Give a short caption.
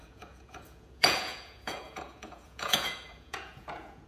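Kitchen knife cutting a lime on a porcelain plate: a few sharp clinks and knocks of the blade against the plate.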